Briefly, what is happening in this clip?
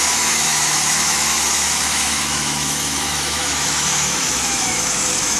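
1997 Ford New Holland 6640SL tractor's four-cylinder diesel engine idling steadily.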